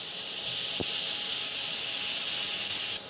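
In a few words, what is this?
frying boondi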